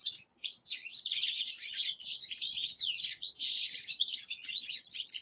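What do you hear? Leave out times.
Caged finches, among them goldfinches and siskins, singing and twittering without pause: a dense, overlapping chatter of high, fast chirps and trills from several birds at once.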